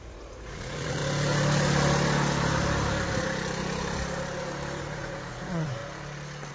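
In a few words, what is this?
vehicle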